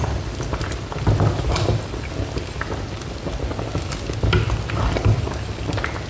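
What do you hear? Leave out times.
Wooden spoon stirring okra soup in a stainless steel pot, with irregular soft taps and scrapes of the spoon against the pot.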